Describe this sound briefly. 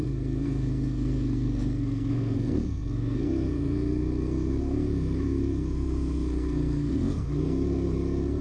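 Adventure motorcycle's engine running under way, loud and continuous, its pitch rising and falling as the throttle is opened and closed, with a few brief dips.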